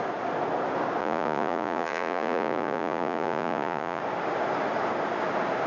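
Steady rumble of heavy vehicles crossing a steel girder bridge, heard from underneath the deck, with one sharp bang about one and a half seconds in.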